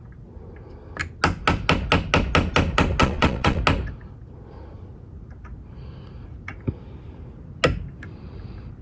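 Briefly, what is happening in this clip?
Small ball-peen hammer tapping a hand-held steel tool against a broken, soft steel thumb screw held in a vise.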